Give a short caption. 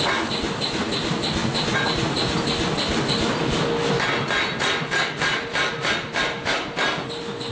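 Forging hammer striking a closed die on a red-hot steel disc.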